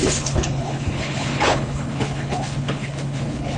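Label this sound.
water tap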